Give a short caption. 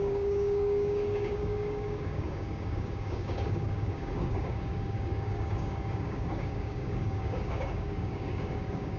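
Sotetsu 9000 series electric train running, heard from on board: the inverter and traction-motor whine climbs in pitch in several steps as the train accelerates, over a low rumble and the clack of wheels over rail joints.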